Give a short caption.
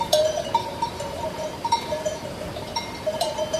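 Several sheep bells clanking unevenly and without a break, their rings overlapping at two or three pitches.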